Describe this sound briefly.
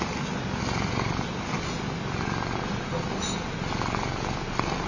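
Domestic cat purring steadily, a contented purr while it is petted on the head.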